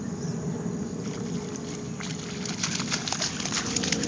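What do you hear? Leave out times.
Running footsteps through wet grass: a steady rustling patter.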